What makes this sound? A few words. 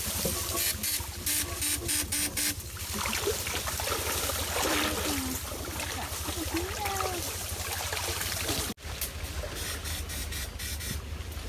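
wading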